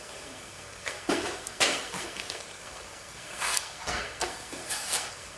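A series of short, quiet scrapes and rustles as a plastic spreader works mixed body filler off a cardboard box, with handling of the box.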